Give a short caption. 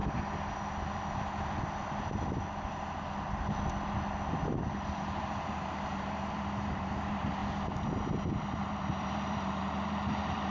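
Diesel engines of crawler bulldozers, an Allis-Chalmers HD11 and a Caterpillar D6, running steadily under load while pushing brush and soil, with scattered clanks from tracks and blade.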